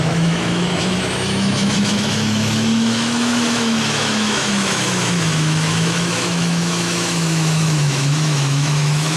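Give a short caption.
John Deere pulling tractor's turbocharged diesel engine at full power, dragging a weight sled down the track.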